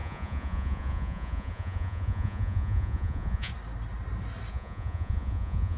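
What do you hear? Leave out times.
Diesel-electric freight locomotive running close by.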